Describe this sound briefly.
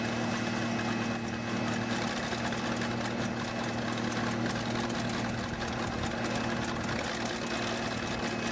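Buick 3.8-litre V6 running at high revs with its throttle wedged open, beside a bulldozer's engine.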